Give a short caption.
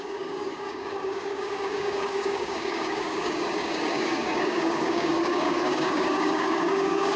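A field of stock cars racing around a short oval, giving a continuous engine drone that swells and fades as the pack laps.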